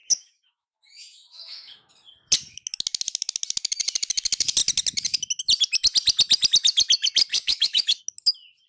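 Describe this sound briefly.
Lovebird giving its ngekek.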